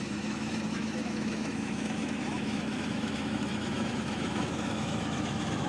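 ISEKI rice combine harvester running steadily as it cuts and threshes rice, its diesel engine giving a steady hum that grows slightly louder.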